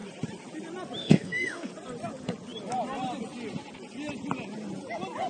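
Distant shouts and calls of football players and coaches across the pitch during play, with a sharp knock about a second in.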